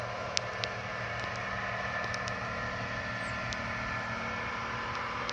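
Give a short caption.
Light rain shower falling, an even hiss with scattered sharp drip ticks, over a steady low engine-like hum.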